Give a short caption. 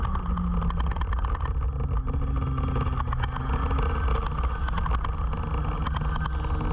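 Onboard sound of a racing vehicle's engine at race pace, its pitch rising and falling several times as it accelerates and backs off through the corners, over constant wind rumble on the camera.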